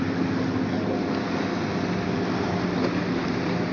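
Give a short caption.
Steady wind on the microphone and water lapping around a bass boat on open water, with a faint low steady hum underneath.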